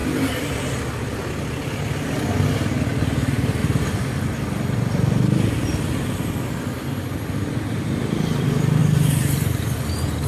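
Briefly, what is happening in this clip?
Road traffic: cars and motorcycles passing, a steady low rumble that swells and fades as each goes by.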